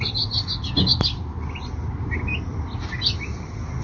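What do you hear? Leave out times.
Young turkey poults peeping: short high chirps scattered throughout.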